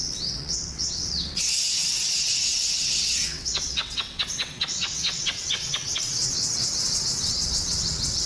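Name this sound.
sunbird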